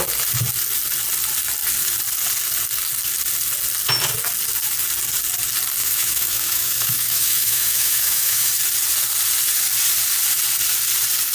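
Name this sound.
frying steak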